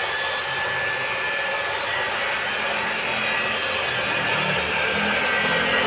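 Steady, loud mechanical whir and hiss with a constant high-pitched whine over a wavering low hum, like machinery or a motor running.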